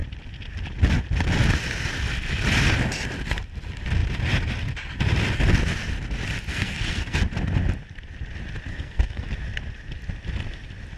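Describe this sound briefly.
Strong gusting mountain wind buffeting the camera microphone, with the hiss of wind-driven snow.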